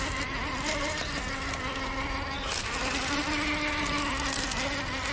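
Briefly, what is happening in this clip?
Electric motor and geared drivetrain of a six-wheeled RC rock crawler whining as it climbs over rocks, the pitch shifting a little with the throttle.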